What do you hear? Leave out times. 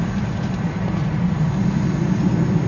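DJI Mavic Pro quadcopter's propellers humming steadily in flight.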